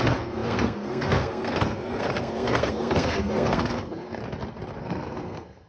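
Twin-turbo V8 of a first-generation Chevrolet Camaro revving hard through a burnout, rear tyres spinning, the engine note surging in pulses about twice a second. Near the end it falls away sharply.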